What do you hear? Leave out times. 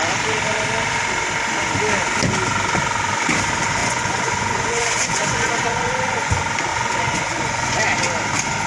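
An engine idling steadily, with indistinct voices talking in the background.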